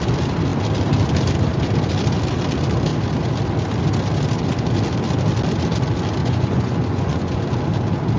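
Steady driving noise inside a car on a wet highway: tyres running on the rain-soaked road and the engine, with raindrops ticking on the windshield.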